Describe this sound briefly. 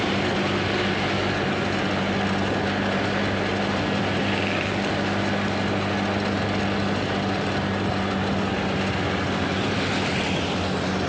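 Vehicle engine running at a steady cruising pace, with road and wind noise. A few faint, short higher-pitched sounds come and go.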